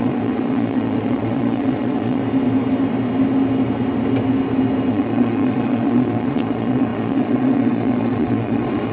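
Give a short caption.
Steady ship's machinery drone with a strong, even low hum.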